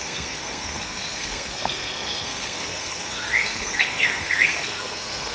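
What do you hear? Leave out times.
Forest insects keep up a steady high-pitched drone.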